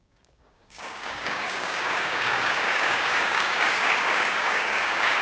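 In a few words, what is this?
applause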